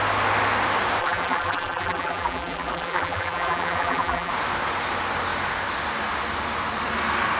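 Steady background noise, with a few faint short high chirps falling in pitch about four to six seconds in.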